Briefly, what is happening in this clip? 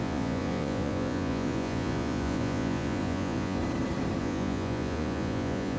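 TCM fully automatic horizontal hydraulic baler and its feed conveyor running while baling loose fibre.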